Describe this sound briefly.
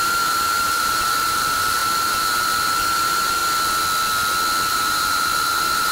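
A GEPRC CineLog35 3.5-inch FPV drone's brushless motors and propellers whining loud and close, as picked up by its onboard camera. The pitch holds steady, with the drone at an even throttle.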